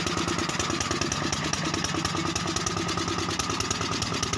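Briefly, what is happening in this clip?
Single-cylinder engine of a 5 kVA biogas generator set running steadily on biogas, with an even, rapid beat.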